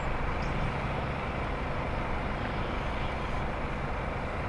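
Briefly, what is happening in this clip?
Steady outdoor background rumble with no distinct events.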